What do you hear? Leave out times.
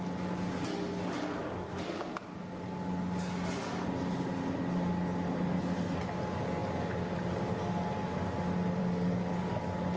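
A steady mechanical hum, like a motor running, with a low drone and several fixed tones, broken abruptly a few times.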